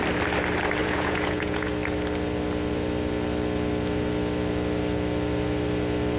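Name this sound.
applause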